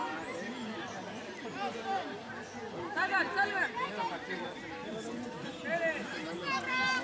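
Several people's voices talking and calling out over one another on a sandy playing field, with louder shouts about three seconds in and again near the end.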